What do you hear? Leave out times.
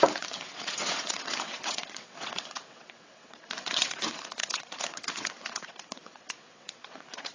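Clear plastic bags crinkling and rustling as hands handle the bagged parts of a figure and its display base.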